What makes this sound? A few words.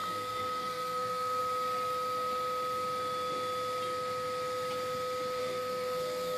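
steam locomotive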